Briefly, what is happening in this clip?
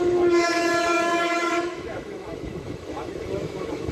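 Express train running at speed, its wheels clattering steadily over the rails. A locomotive horn sounds several times over it.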